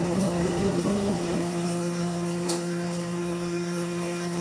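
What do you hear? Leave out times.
Panasonic inverter microwave oven running with a metal halide lamp inside, the lamp glowing and arcing.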